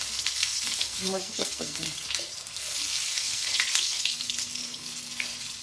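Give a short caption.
Marinated small whole rohu fish sizzling steadily in hot oil in a wok, with a metal spatula scraping and tapping against the pan now and then as the fish are moved and turned.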